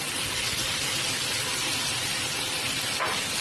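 Shrimp sizzling in butter and garlic in a hot pan, a steady frying hiss, with two short clicks near the end.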